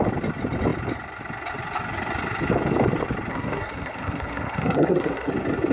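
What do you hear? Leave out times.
Mahindra Arjun NOVO 605 Di tractor's diesel engine running steadily while it powers the Essey backhoe digging soil, the sound swelling and easing several times as the arm works.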